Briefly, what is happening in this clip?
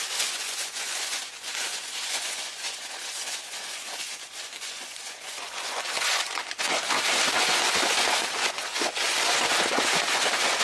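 A thin plastic bag crinkling and rustling as it is handled with shredded potato and rice flour inside.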